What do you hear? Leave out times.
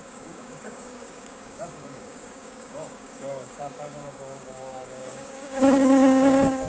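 A swarm of honeybees buzzing in the air around a hive box.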